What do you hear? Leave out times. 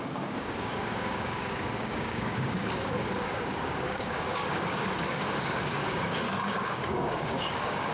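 Street clean-up after heavy rain.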